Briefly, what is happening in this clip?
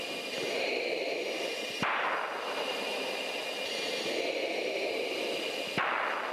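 In-flight jet aircraft noise.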